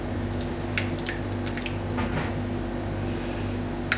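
Fingers crumbling fresh baker's yeast into lukewarm water in a glass bowl, with faint soft squishes and a few small clicks, the sharpest one near the end. A steady low hum runs underneath.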